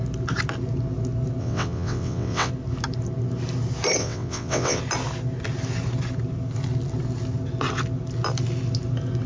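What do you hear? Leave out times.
Metal spoon scraping and spreading a thick, creamy casserole mixture over squash in a metal baking pan.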